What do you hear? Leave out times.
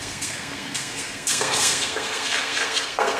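Chalk writing on a chalkboard: repeated short scratching strokes, each starting with a sharp tap of the chalk against the board.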